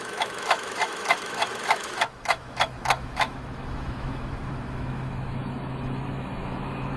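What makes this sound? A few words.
ticking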